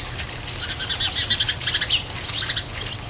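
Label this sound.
bird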